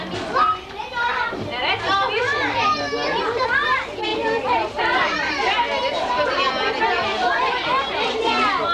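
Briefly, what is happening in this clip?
Many children's voices chattering and shouting over one another without pause, a steady din of kids at play in a room.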